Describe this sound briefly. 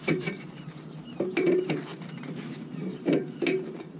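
Metal jack handle clinking and knocking against a jack under the axle as it is worked, in about seven irregular knocks, each with a brief ring.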